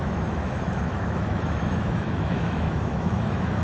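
Small electric RC foam-board trainer with a brushless motor and 6x4 propeller, flying at a distance: its motor and propeller are faintly heard running steadily over a steady low outdoor rumble.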